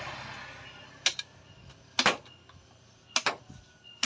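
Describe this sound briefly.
Machete-type knife chopping at the hard shell of a coconut held in the hand.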